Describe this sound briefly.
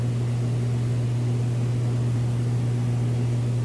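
Steady low hum over a faint even hiss, with no change in level or pitch.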